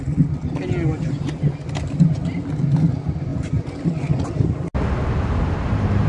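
Indistinct voices over an uneven low rumble. Wind on the microphone or riding noise. About five seconds in, it cuts abruptly to a steadier hiss.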